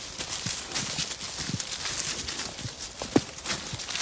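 Footsteps of a person and a pig's hooves crunching through dry fallen leaves and pine needles, a rapid irregular crackle of steps, with one sharper snap about three seconds in.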